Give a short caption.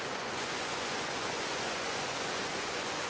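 Steady rush of a valley waterfall and its stream.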